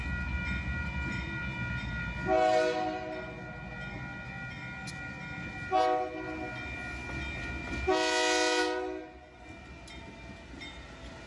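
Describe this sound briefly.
Arizona Eastern diesel locomotives, running light, rumble in as they approach the crossing.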